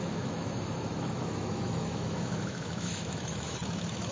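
JCB 4DX backhoe loader's diesel engine running steadily at a low, even pitch, with one short sharp click near the end.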